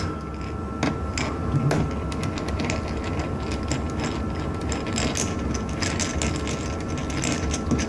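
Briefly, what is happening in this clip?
Small clicks, taps and scrapes of tweezers and a screwdriver working the tiny screws out of a netbook's chassis.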